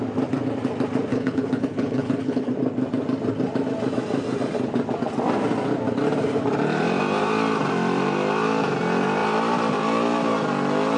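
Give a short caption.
Drag-race motorcycle with twin exhaust mufflers running in the pits.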